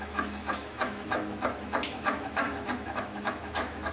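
Hand chisel blade scraping along the edge of a WPVC door frame, paring off thin shavings in short, rhythmic strokes at about three a second.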